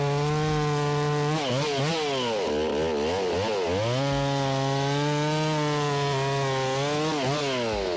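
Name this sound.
chainsaw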